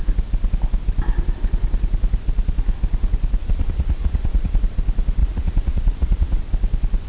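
A fast, even, low throbbing hum that runs without a break.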